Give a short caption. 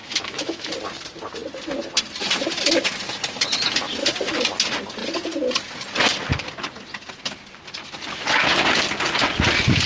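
Domestic crested pigeons cooing in a loft, low wavering calls repeating throughout.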